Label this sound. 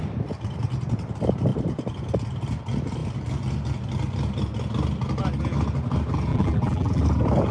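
car engine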